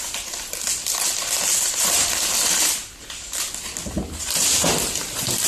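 Clear plastic garment packets crinkling and rustling as they are handled, with the sharpest crackles about two and four and a half seconds in.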